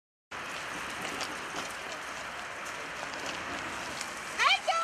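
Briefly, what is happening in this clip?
Steady outdoor background noise.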